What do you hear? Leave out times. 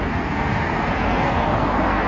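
Road traffic on a wet street.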